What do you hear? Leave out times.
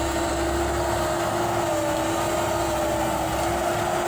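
Sugarcane harvester's engine running steadily at working speed.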